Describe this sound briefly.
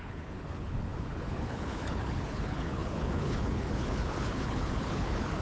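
Ocean swell surging and breaking as white water against a rock ledge, with wind buffeting the microphone.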